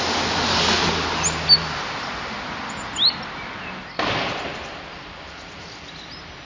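Steady outdoor background noise with a few short, high bird chirps about one and a half and two and a half seconds in. A low hum stops about one and a half seconds in, and there is a brief swell of noise about three and a half seconds in.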